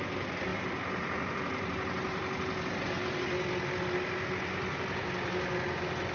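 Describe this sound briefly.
Ford 6600 tractor's three-cylinder diesel engine running steadily while slashing grass, with a steady whine over the engine drone.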